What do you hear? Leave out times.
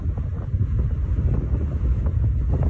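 Loud, steady wind rushing and buffeting the microphone from the airstream at a moving car's open window, a deep continuous rumble.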